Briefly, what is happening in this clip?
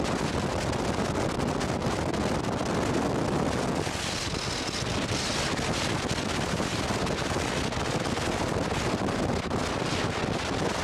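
Road and engine noise inside a moving car's cabin, a steady low drone.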